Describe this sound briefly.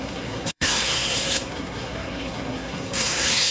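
Motor-driven horizontal grinding wheel running with a steady hum, while a steel Japanese knife blade is pressed against it to grind the edge. The grinding gives a loud hiss in stretches.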